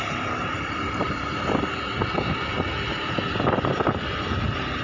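A two-wheeler's engine running steadily while riding, with wind buffeting the microphone in irregular gusts that grow stronger in the second half.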